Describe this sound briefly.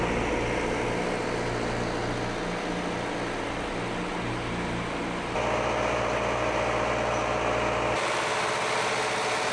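Engine of cable-pulling equipment running steadily at a constant pace.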